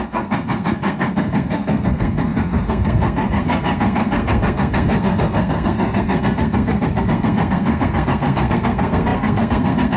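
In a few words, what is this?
steam locomotive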